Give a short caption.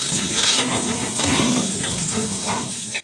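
Dry wheat straw rustling and a thresher's straw-clogged metal mesh sieve scraping as it is pulled out of the machine, with indistinct voices.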